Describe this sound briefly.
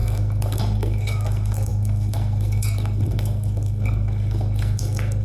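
Macaws and a cockatoo eating seed from a steel feeding tray: beaks tapping and scraping the metal and rattling seed in irregular small clicks, with crunching of husks. Underneath is a steady low hum.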